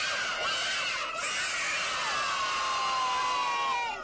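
A large group of young children shouting together in one long, held cheer, answering a call-and-response 'are you ready?'. Many voices sustain the shout as its pitch slowly sinks, and it breaks off near the end.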